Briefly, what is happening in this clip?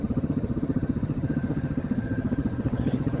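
Yamaha 700 ATV's single-cylinder engine running at low speed and idle as the quad creeps along.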